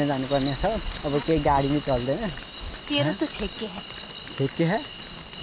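Steady high-pitched chorus of night crickets, with young boys' voices talking and laughing over it. The voices are the loudest sound.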